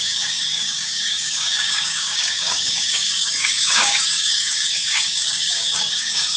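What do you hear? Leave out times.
Steady high-pitched drone of insects.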